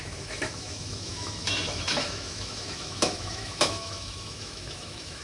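Sweet appam deep-frying in hot oil with a quiet steady sizzle, and about six sharp clicks of a utensil against the pan, the loudest two a little past the middle.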